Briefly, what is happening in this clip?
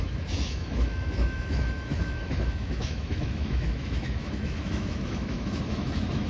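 Freight train cars (tank cars, covered hoppers and gondolas) rolling past at close range: a steady rumble with the clickety-clack of steel wheels over the rail joints.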